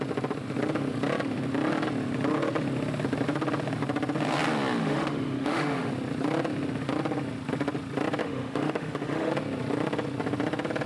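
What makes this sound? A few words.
motorcycle engine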